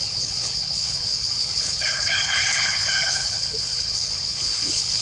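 A rooster crowing once, about two seconds in, for just over a second, over a steady high-pitched insect drone.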